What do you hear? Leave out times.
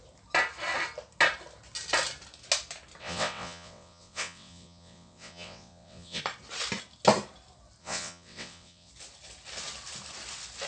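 Several cats eating together from a tray of crumbly food, crunching and crackling.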